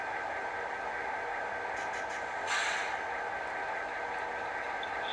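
HO-scale model diesel locomotive's sound decoder playing a steady diesel engine running sound, with a short hiss about two and a half seconds in.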